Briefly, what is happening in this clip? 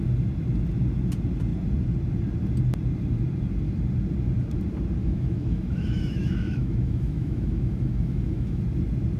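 Steady low cabin drone of a Boeing 737-800 in flight.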